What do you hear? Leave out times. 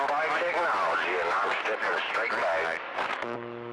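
CB radio receiving skip on channel 28: several distant stations talk over one another, garbled, with steady heterodyne whistles where their carriers beat.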